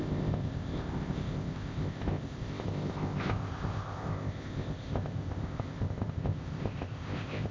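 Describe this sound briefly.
Yamaha MT-125's single-cylinder four-stroke engine running under way, its pitch rising and falling gently with the throttle, with wind rushing over the microphone.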